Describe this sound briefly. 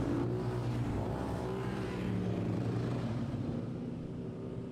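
Several motorcycles pass one after another through a tight bend, engines revving up and falling off as the riders roll the throttle and change gear, among them a Yamaha MT-09's three-cylinder engine.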